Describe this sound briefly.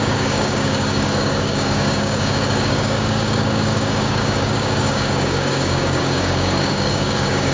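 Diesel engine of a Link-Belt crane running steadily while it works a hanging pile.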